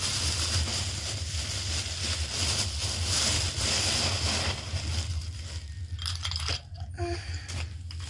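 Thin clear plastic bags crinkling as a hand rummages in them, with the mixed nuts inside rattling and crunching against each other. The handling is busy for about six seconds, then thins out into a few separate rustles.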